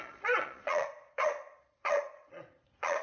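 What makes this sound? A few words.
dog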